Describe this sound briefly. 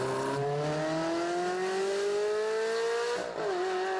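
Car engine accelerating hard.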